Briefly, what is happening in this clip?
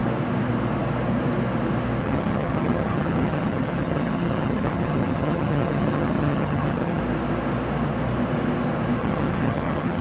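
Steady cabin hum inside a JR Central N700A Shinkansen standing at a station platform.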